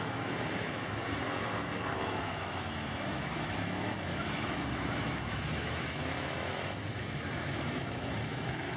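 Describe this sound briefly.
Several V8 pickup trucks and SUVs in a demolition derby running hard, their engines revving up and down over and over, with a few sharp bangs of trucks colliding.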